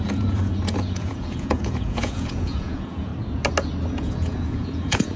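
Screwdriver working screws out of a car seat's plastic side trim: scattered light clicks of metal on screw and plastic, with a pair about three and a half seconds in and a sharper click near the end, over a low steady hum.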